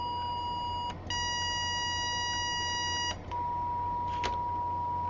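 Audio function generator kit putting out a steady tone of about 1 kHz, heard through headphones, as its waveform button is pressed: the tone cuts out briefly about a second in and again about three seconds in, changing its timbre each time, and ends as a pure, smooth tone. A faint click about four seconds in.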